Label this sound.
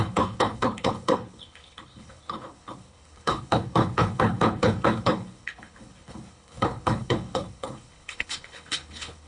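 gouge and mallet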